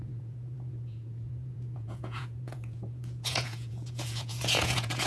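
Pages of a paperback graphic novel being turned by hand: a quiet stretch, a single light tap a little past halfway, then a second or so of paper rustling and flapping near the end.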